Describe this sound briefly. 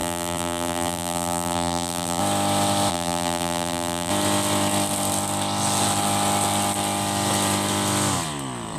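Backpack brush cutter's Mitsubishi TB43 two-stroke engine running at high speed while it cuts grass.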